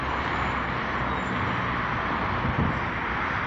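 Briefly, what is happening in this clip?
Steady city road traffic: cars and buses passing on a busy multi-lane road, the noise swelling and easing as vehicles go by.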